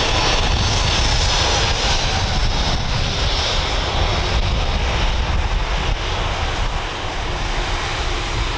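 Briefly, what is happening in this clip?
Jet engines of a Boeing 737-800 running steadily as the airliner moves on the ground: a loud, continuous noise with a deep rumble and a faint high whine that slowly falls in pitch.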